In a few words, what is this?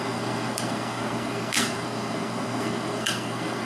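knife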